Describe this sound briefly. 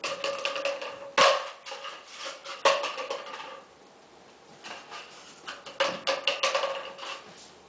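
Cardboard paper towel tube knocking and rolling on a tile floor as a puppy pounces on it and bats it about.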